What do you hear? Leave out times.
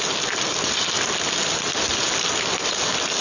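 Bacon sizzling in a cast-iron skillet over a campfire.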